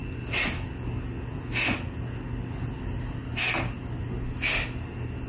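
Four short, sharp breaths forced out through the nose, one with each strike or kick of a taekwondo form, irregularly spaced over a faint steady hum.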